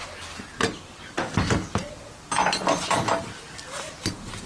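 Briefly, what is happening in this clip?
Steel hand tools and the steel lever arms and pivot parts of a 1950s Aerite foot pump clinking and knocking against each other and the work mat as the pump's pivot is taken apart with locking pliers and a spanner. An irregular run of sharp metallic clinks, with a few longer rattling, scraping stretches.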